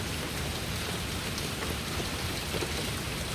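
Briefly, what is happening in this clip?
Steady rain falling, an even hiss with a few faint drop ticks.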